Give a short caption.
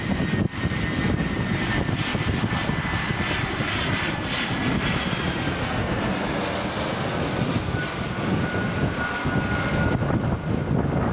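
An airliner passing low overhead on landing approach.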